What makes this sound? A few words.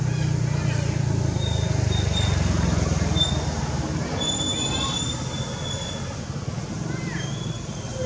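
traffic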